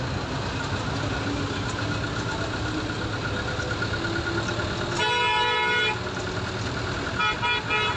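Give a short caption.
Vehicle horn in street traffic.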